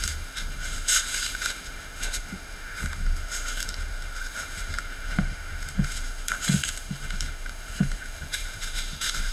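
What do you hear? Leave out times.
Paws of a Belgian Malinois stepping through dry fallen leaves and twigs: scattered crackles and rustles, over a low rumble of movement on the microphone and a steady faint high hum.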